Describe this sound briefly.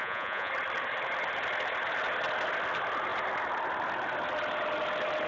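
IMT tractor diesel engine running steadily.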